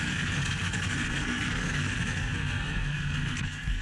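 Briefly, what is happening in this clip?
Vehicle engine running and revving continuously under way.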